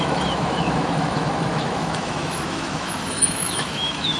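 Distant road traffic: a steady outdoor rumble with a low vehicle hum that fades away over the first couple of seconds, and a few faint high chirps.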